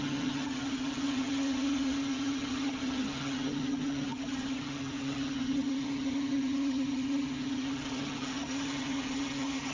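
Electric motor and propeller of a hand-held model airplane running flat out, a steady whine at one unchanging pitch, its thrust pushing the kayak along.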